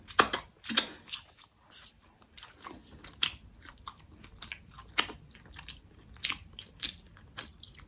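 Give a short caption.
Close-up chewing of a fried egg roll.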